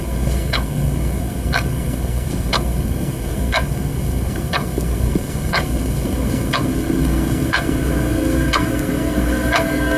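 A clock ticking slowly, one sharp tick a second, over a low steady hum. Faint sustained tones come in about six seconds in and grow under the ticks.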